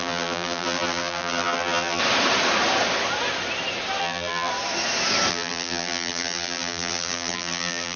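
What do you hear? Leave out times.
Surf washing on a beach, with many people's voices and calls mixed in throughout.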